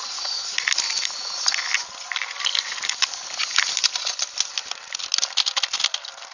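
Small metal and plastic parts being handled and set down on a workbench: scattered light clicks and taps, a few sharper ones about a half and one and a half seconds in, then many quicker small ones.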